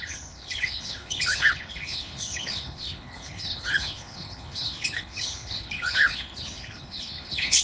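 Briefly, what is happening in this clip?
Male whiteface cockatiel singing: short whistled chirps and quick warbled runs of notes.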